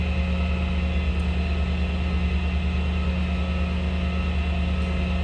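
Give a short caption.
Tow truck engine running steadily, a low even hum.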